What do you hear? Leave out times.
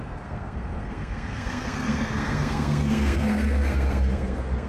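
A car passing by.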